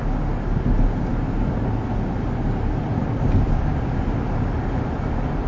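Steady road and tyre noise heard inside a moving car's cabin at highway speed, a low even rumble.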